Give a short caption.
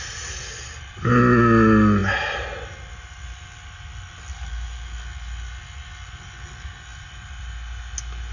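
Hiss and static from a VCR playing back a mold-damaged VHS tape.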